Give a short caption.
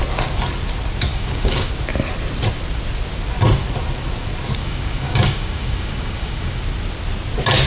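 Elmer's purple fluffy slime being stretched and pressed flat onto a wooden table.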